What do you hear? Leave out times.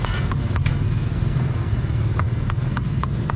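Cleaver chopping grilled braised pork on a chopping board.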